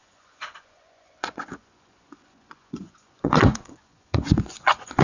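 Handling noise from the recording phone being picked up and moved: a few faint clicks, then three louder knocks and bumps in the second half.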